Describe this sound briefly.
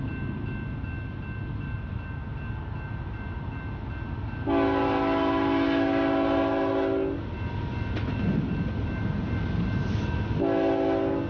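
BNSF diesel freight locomotive sounding its multi-note air horn in the grade-crossing pattern.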